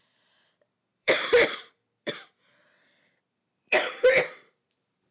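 A sick girl coughing hard: two fits about two and a half seconds apart, each a pair of quick coughs, with a single short cough between them.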